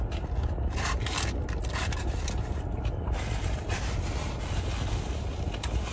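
Chewing a double cheeseburger, with scattered short crinkles of the paper wrapper, over a steady low hum in a car's cabin.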